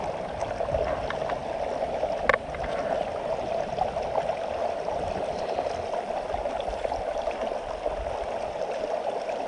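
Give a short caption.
River water rushing steadily over rocks, a constant even wash, with a few sharp clicks.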